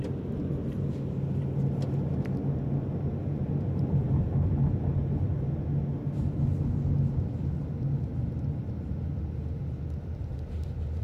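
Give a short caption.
Engine and road rumble heard inside a moving taxi's cabin.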